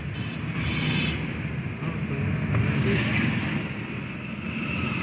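A car driving at speed at night, its engine and road noise heard from inside the cabin as a steady low rumble.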